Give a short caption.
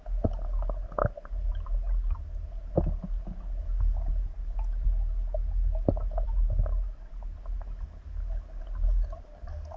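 Muffled underwater audio from a camera housing while spearfishing: a steady low rumble with scattered clicks and knocks and a faint steady hum.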